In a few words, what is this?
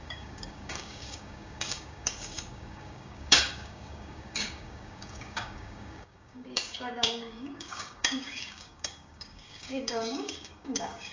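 cookware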